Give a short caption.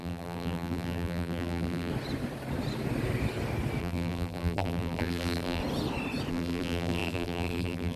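Outdoor roadside ambience.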